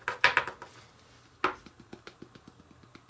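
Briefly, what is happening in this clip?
Plastic lid of a toy baking set being handled on a tabletop while flour is worked into it.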